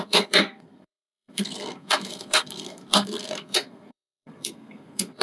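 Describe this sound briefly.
Small neodymium magnet balls clicking as they snap together and are pressed into place, in quick irregular runs of sharp clicks.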